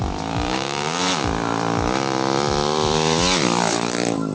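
Motorcycle single-cylinder four-stroke engine, a Jupiter Z running a swapped Vixion cylinder block and Jupiter MX head, accelerating hard. Its pitch climbs, then drops at a gear change about a second in and again near the end, and the sound cuts off suddenly.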